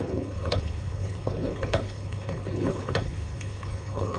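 A spatula stirring eggplant pieces through masala in a granite-coated pot, knocking sharply against the pot about once a second over a low sizzle.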